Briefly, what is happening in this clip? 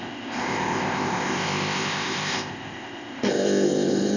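Electric workshop power tool running.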